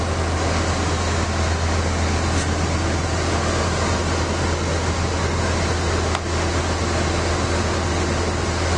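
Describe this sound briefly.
Stationary diesel passenger locomotive idling at close range: a steady low engine drone under a constant hiss.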